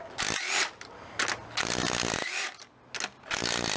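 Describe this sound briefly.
Impact wrench spinning already-loosened cylinder head bolts out of a supercharged GM 3800 V6, about seven short bursts one after another.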